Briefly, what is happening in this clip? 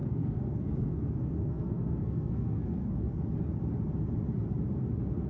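Steady low rumble of an Airbus A330's engines and rushing air, heard inside the passenger cabin, unchanging throughout.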